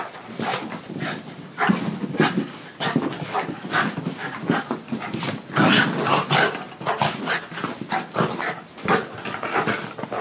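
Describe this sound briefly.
Two small dogs play-fighting on carpet.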